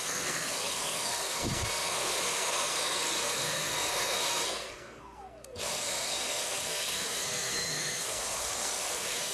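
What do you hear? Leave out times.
Dyson cordless handheld vacuum running with a steady high whine, its nozzle drawing on a cat's fur.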